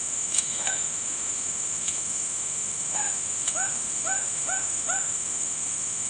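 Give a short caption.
A steady high-pitched drone of insects fills the background.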